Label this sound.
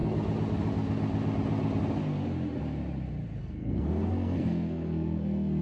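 motorcycle engine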